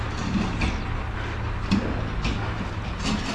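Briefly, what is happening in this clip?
A steady low hum with scattered metal knocks and clanks from a steel cattle trailer.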